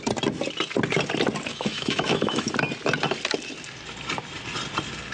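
Old, crumbling bricks pulled by hand off the top of a brick wall, tumbling and clattering onto a heap of loose bricks: a rapid run of knocks and clinks that thins out about three and a half seconds in.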